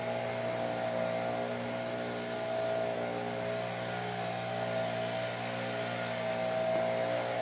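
Diesel locomotive engine running, a steady drone of several held tones that barely changes.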